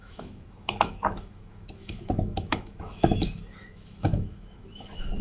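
Computer keyboard being typed on: scattered single key clicks at an uneven pace, starting about half a second in.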